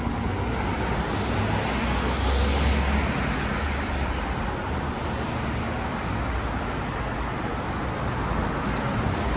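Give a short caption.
City street traffic: cars and other vehicles passing steadily.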